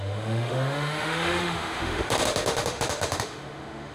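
A tuned Volkswagen Group car accelerates with its engine note rising. About two seconds in, a rapid string of about a dozen loud exhaust pops and bangs follows over roughly a second: the overrun crackle of a pops-and-bangs exhaust tune.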